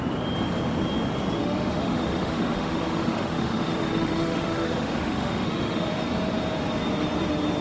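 Inland motor tanker passing, its diesel engine running with a steady rumble.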